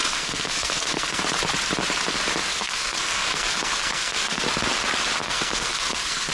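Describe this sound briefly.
Steady rain falling.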